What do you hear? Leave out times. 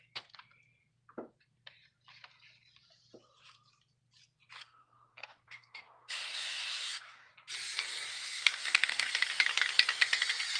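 Aerosol can of Plasti Dip spraying in hissing bursts.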